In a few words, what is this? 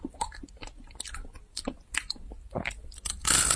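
chewing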